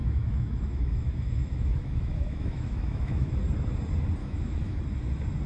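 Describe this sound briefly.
TUI Boeing 737 jet airliner's engines at takeoff power during the takeoff roll and climb-out.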